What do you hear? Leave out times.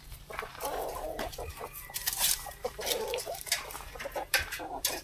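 Chickens clucking in short, scattered calls, with a faint steady low hum underneath.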